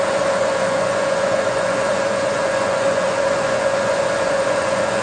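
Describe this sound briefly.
Jet engine running with a steady high whine over a dense hiss.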